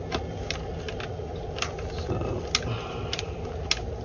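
Scattered, irregular sharp metallic clicks of a hand ratchet and tools working a 10 mm bolt on a B-series transmission case, over a steady low hum.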